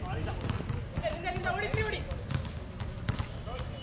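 A basketball bouncing on a hard court during play, a run of sharp separate bounces, with players' voices calling out in the middle.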